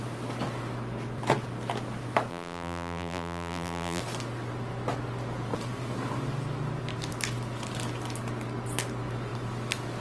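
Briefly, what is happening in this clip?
Plastic containers and dishes clattering and clicking as they are loaded into a dishwasher rack.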